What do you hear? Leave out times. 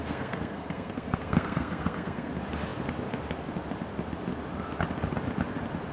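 Fireworks going off: a dense, continuous run of pops, bangs and crackles from bursting shells and comets.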